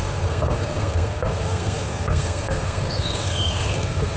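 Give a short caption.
Minced garlic sizzling in oil in a frying pan as it is stirred, with irregular clicks and knocks of a spatula against the pan over a steady hiss.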